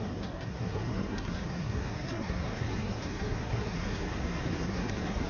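Flexwing microlight trike's engine and propeller running steadily in low-level flight, a constant hum under wind rushing over the microphone.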